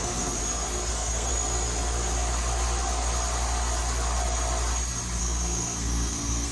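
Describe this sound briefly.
The twin Pratt & Whitney Canada PT6A turboprop engines of a DHC-6-300 Twin Otter seaplane running, heard from inside the cockpit: a steady drone under a high turbine whine that rises and falls in pitch.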